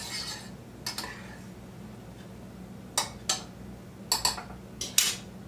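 Spoon clinking and scraping against a pot while stirring boiling egg noodles so they don't boil over: a few scattered sharp clinks, most of them in the second half, over a steady low hum.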